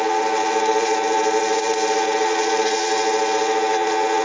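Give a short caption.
AC TIG welding arc on aluminum buzzing steadily as a bead is run.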